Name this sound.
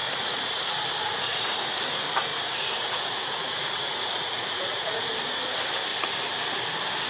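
insects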